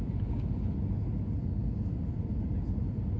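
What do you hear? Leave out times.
Steady low rumble inside the cabin of an Airbus A321 airliner: engine and airframe noise.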